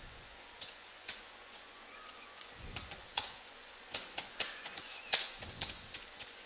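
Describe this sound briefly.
Computer keyboard being typed on slowly: irregular keystroke clicks in short runs with pauses between, over a steady faint hiss.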